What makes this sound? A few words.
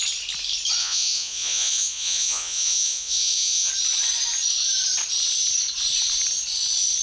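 animal calls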